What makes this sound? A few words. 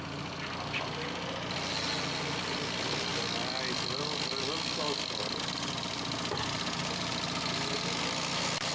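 boat motor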